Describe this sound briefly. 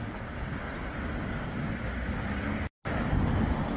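Bombardier Flexity 2 tram running along street track as it approaches and passes, a steady low rumble with a faint low hum.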